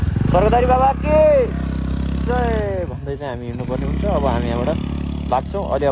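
A person talking over the steady low hum of an idling motorcycle engine.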